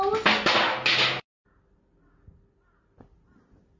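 A young child's voice crying out: a drawn-out, wavering cry, then two short, harsh cries, cut off abruptly about one and a half seconds in.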